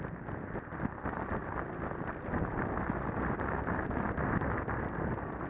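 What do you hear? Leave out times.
Wind rush and propeller noise from the Old Fogey RC plane in flight, picked up by the small onboard Syma X5C camera microphone.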